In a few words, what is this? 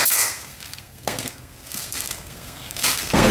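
motor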